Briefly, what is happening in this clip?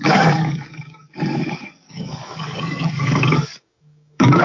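A lion roaring over and over: a string of deep, drawn-out roars broken by short silences.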